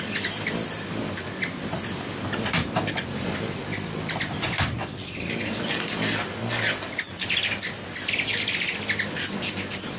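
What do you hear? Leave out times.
Hummingbirds at a feeder giving quick, high, squeaky chips and twittering chatter in irregular bouts.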